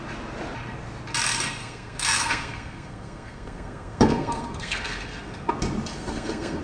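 Metal parts being handled: two short rasps, then a sharp knock a little past halfway as the tube bundle is set into the welded aluminium heat exchanger shell, followed by a run of lighter metal clinks and taps.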